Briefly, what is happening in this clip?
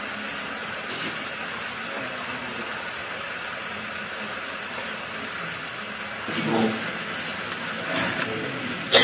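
Steady background hiss of a sermon recording during a pause in the talk.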